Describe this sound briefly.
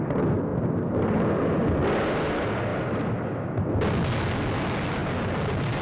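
Aerial bombs exploding.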